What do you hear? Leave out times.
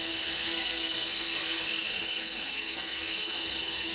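DB Regio double-deck trains in a station.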